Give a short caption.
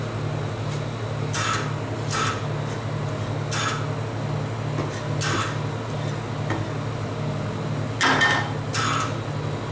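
Metal spatula spreading and scraping ice cream mixture thin across a frozen metal cold plate.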